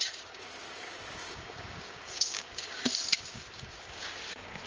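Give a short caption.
Scattered wet slaps, rustles and knocks as an eel-like fish is grabbed off the sand and dropped into a pot.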